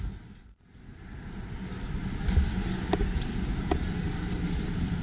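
Low rumbling noise on a walking handheld camera's microphone. It drops away almost to nothing just before half a second in, then builds back to a steady rumble, with two faint clicks about two and a half and three and a half seconds in.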